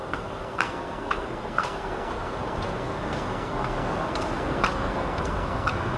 25.05.2009 22:00 kiosk, fußgänger, kleine hunde
empty street, pedestrians passing by, little dogs fighting